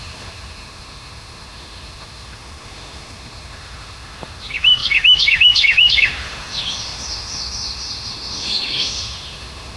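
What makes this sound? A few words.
turkey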